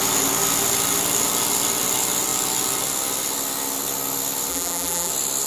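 Handheld high-speed rotary grinder running steadily against the surface of a sculpture, a constant high-pitched whine.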